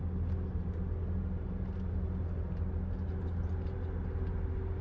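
Bus motorhome's engine running at a steady pitch on the road, a low drone with road noise heard inside the cab. The sound breaks off for an instant near the end.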